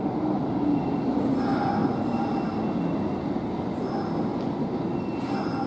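Kintetsu electric train slowing into an underground station platform, wheels rumbling, with high-pitched squealing that comes and goes in spells from about one and a half seconds in as it brakes.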